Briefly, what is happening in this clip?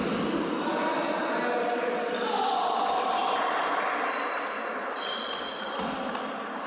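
Table tennis rallies: the ball clicking back and forth off the bats and the table in a large sports hall, with voices in the background.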